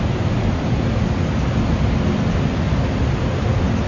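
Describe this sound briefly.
Steady rush of the river tumbling over the wide, stepped rock ledges of the Ballysadare waterfall.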